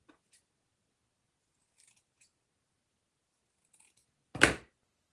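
Scissors snipping through ribbon once, near the end, after a few faint handling clicks and rustles.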